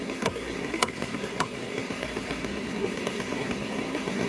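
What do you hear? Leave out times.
Makita 7900 two-stroke chainsaw bucking a huge white oak log, running under load in the cut.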